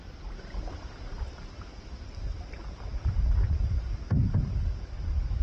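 Canoe on calm lake water: a low, uneven wind rumble on the microphone with faint light water sounds. A sharp double knock comes a little past halfway through.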